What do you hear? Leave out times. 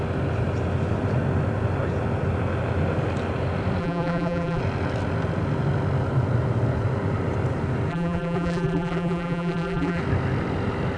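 Boeing 707-3L6C's four Pratt & Whitney JT3D turbofans on final approach with the gear down: a steady jet roar with a constant hum running through it, a classic older-engine 707 sound.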